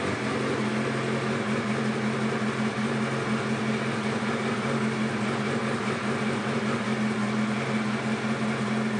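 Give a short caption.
2009 Suzuki Hayabusa's 1340 cc inline-four engine idling through a Two Brothers Racing aftermarket exhaust.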